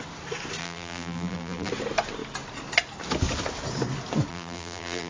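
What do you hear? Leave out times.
Scattered clinks and knocks from metal feed bowls and rustling in the straw as goats and a hen feed.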